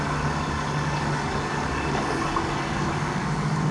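Steady hiss with a low, even hum underneath: background noise of the recording in a gap between spoken sentences.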